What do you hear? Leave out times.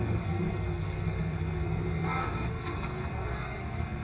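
RadioShack 12-587 radio sweeping the FM band as a ghost box.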